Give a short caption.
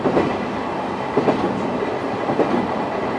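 SuHaFu 42 old-type passenger coach running on the rails, heard from inside the coach: a steady rumble with repeated clickety-clack of the wheels over rail joints.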